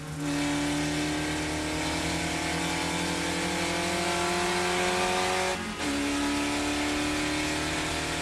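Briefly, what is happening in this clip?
Spec Racer Ford Gen2's four-cylinder engine heard from inside the open cockpit at race pace.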